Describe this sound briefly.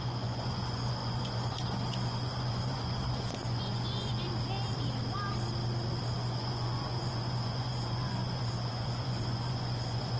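Insects chirring steadily in a continuous high drone, over a steady low hum.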